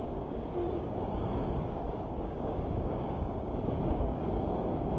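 Wind buffeting a camera's microphone during a tandem paraglider flight: a loud, steady, low noise.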